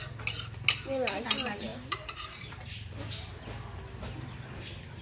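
Metal spoon clinking against a dish a few times, over a low steady hum.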